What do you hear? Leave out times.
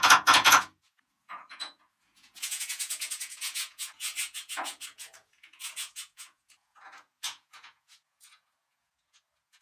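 Quick back-and-forth abrasive rubbing strokes, as in hand-sanding or filing a lathe part. They come in several separate runs with sudden silent gaps.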